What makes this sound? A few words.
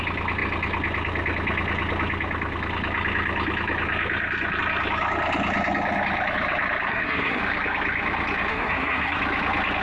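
tractor engine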